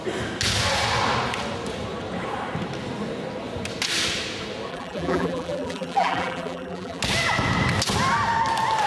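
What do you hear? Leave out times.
A kendo bout: bamboo shinai clacking and striking, feet stamping on a wooden floor, and the fencers' kiai shouts.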